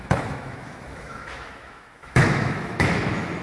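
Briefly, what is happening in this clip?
A futsal ball being kicked and bouncing off the floor and walls of a sports hall: a dozen or so sharp thuds, each with a long echo off the hall, and a few brief high squeaks of sneakers on the court.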